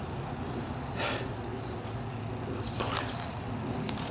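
Small birds chirping in the background: a thin high whistle that dips slightly at the start, then a few short high chirps about three seconds in, over steady outdoor hum.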